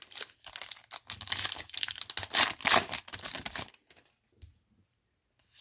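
Trading-card pack wrapper being torn open and crinkled by hand, a run of rustling tears that stops about four seconds in.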